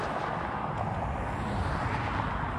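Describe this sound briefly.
Road traffic passing on a highway.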